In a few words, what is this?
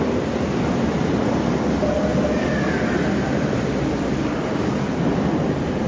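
crowd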